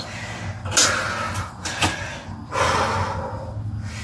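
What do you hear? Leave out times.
A man breathing heavily, with a string of loud gasping breaths as he catches his wind after a set of chair dips.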